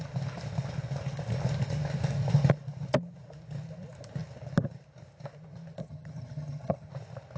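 Paintball markers firing: sharp single pops, scattered every second or two, over a low steady hum that stops about two and a half seconds in.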